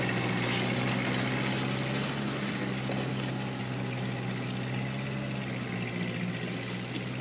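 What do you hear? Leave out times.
1950 Ford 8N tractor's four-cylinder engine running steadily while pulling a two-bottom plow through the soil, fading as the tractor moves away.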